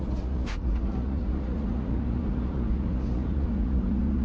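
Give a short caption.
Cabin noise of a Solaris Urbino 9 LE electric battery bus on the move: steady low road and tyre rumble with a humming tone from the electric drive that shifts slightly in pitch.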